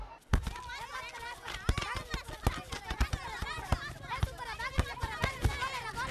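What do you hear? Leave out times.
Children shouting and calling at play in the distance during a football game, with scattered sharp thuds of a football being kicked.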